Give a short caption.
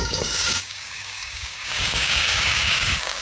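Diced chicken and bacon sizzling as they hit a hot cast-iron skillet over a wood fire.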